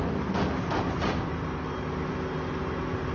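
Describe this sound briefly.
Roll-off garbage truck's diesel engine idling steadily.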